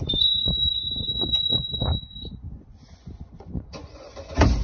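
Ignition key switched on for a 90 hp Suzuki four-stroke outboard: its warning buzzer gives a steady high beep for about two seconds. Near the end the cold engine cranks and fires, settling into a low running rumble.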